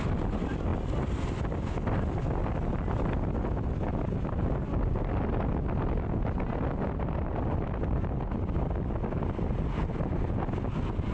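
Steady wind buffeting the microphone on a moving ride, a dense low rumble with no distinct events.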